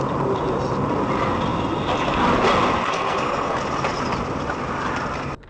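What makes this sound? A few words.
car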